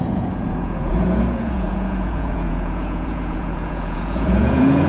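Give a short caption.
John Deere TC62H wheel loader with a front snow plow blade working: its engine revs up and drops back several times.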